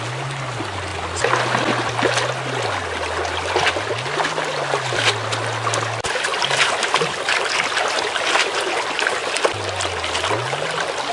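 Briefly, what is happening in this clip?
Shallow stream running over stones.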